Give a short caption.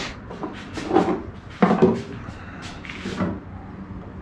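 Rod-holder hardware being handled and fitted by hand.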